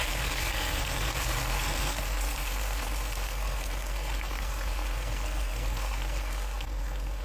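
Marinated chicken pieces sizzling as they fry in melted butter in a nonstick pan while they are turned over with tongs. The sizzle eases a little about one and a half seconds in.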